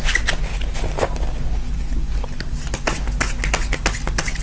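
Tarot cards being shuffled by hand, a run of soft, irregular clicks and taps as packets of cards are dropped onto the deck.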